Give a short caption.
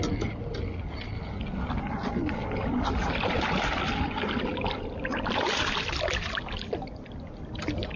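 Water splashing and sloshing around a plastic kayak, in irregular bursts as a paddle works the water and a hooked largemouth bass is brought aboard, with knocks of gear against the hull.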